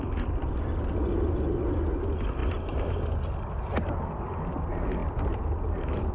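Cyclocross bike riding over a leaf-covered dirt trail: a steady heavy rumble of wind and jolting on the mounted microphone, with tyre noise and light rattles from the bike, and one sharp click about three and a half seconds in.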